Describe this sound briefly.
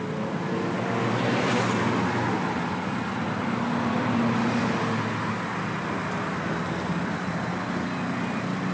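Road traffic noise: a steady low engine hum under a constant haze.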